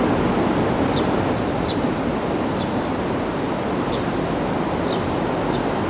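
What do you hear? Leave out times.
Steady outdoor wash of surf and wind.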